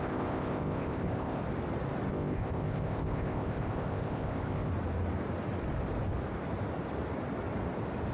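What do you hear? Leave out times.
Mountain creek rushing over rocks close by, a steady roar of whitewater.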